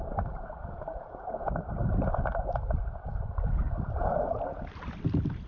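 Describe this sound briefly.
River water heard through a camera held under the surface: a muffled churning and gurgling, with scattered sharp clicks and a low rumble, all of the high end gone.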